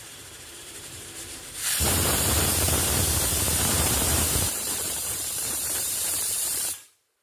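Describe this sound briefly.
Aluminium pressure cooker venting.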